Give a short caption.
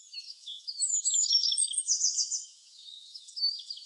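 Small songbirds singing and calling.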